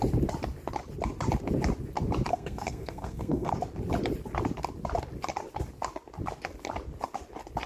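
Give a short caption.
Hooves of several horses walking on a wet asphalt road: a continuous, uneven clip-clop of hoof strikes.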